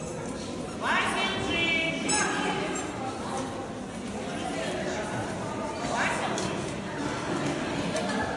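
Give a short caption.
Indistinct voices murmuring and echoing in a large hall.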